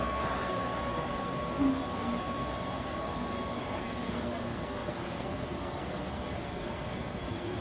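Aerial tramway's electric drive motor and haul machinery running in the motor house: a steady rumble with a constant high whine.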